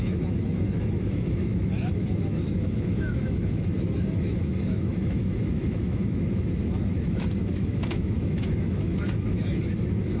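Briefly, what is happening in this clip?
Steady jet-engine and airflow noise inside an airliner cabin on final approach, a deep, even noise that holds without a break as the plane comes down to the runway.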